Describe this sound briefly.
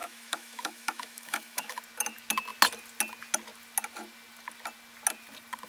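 Aluminium drink cans being lifted out of a backpack fridge and stood on a wooden table.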